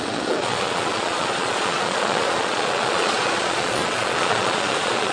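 Ocean surf breaking and washing in, a steady rush of whitewater.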